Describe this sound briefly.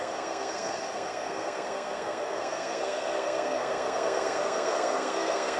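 Lockheed C-130H-30 Hercules' four Allison T56 turboprop engines running as the aircraft taxis: a steady propeller drone under a high turbine whine.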